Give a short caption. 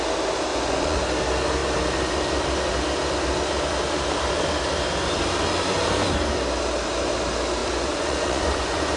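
Jeep Wrangler JL driving on an off-road trail: a steady low engine rumble with a broad hiss of drivetrain and trail noise.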